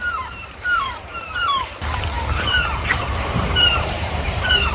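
Birds calling: a run of short cries that slide downward in pitch, several a second at first and more spread out later, over a low steady rumble. A single sharp click sounds about three seconds in.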